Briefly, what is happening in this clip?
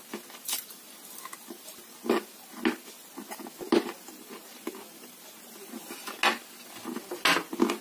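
Close-up crunching and chewing of dry, crumbly grey clay chunks in the mouth: irregular sharp crunches with quiet chewing between them.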